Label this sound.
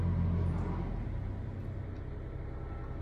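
excavator engine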